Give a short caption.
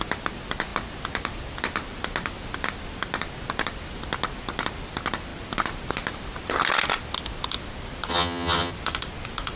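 Fingertips and nails tapping and scratching on a Sakuma Drops tin: rapid light clicks.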